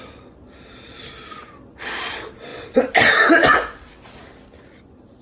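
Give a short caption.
A man breathing hard through his mouth.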